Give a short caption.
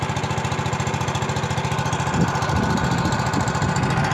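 Small outboard boat motor running steadily, with an even, rapid pulse.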